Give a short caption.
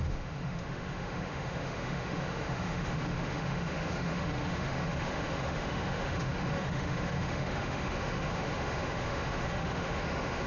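Steady low rumble in a Boeing 737-800's cockpit as the airliner taxis with its engines at idle.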